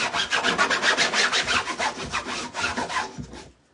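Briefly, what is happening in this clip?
A rag rubbing back and forth over a painted burlap board, working sprayed dye into the surface.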